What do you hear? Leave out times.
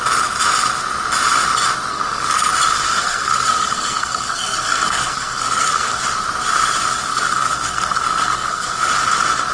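Surgical implant motor and handpiece turning a twist drill into upper-jaw bone: a steady whine over the hiss of saline irrigation and suction.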